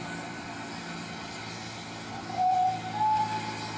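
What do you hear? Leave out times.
Steady drone of a small shunting locomotive running as it approaches slowly.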